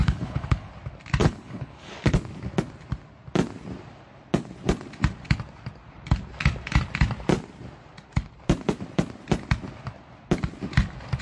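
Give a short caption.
Aerial fireworks shells launching from mortars and bursting overhead in a rapid, uneven string of bangs and cracks.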